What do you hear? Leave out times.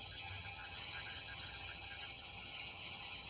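Cicada singing.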